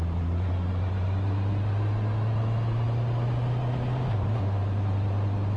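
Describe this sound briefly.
Honda CB650R's inline-four engine running under way on a ride.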